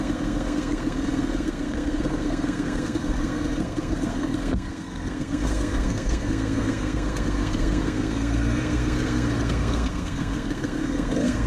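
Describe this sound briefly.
Kawasaki KDX two-stroke dirt bike engine running while riding, its pitch rising and falling with the throttle.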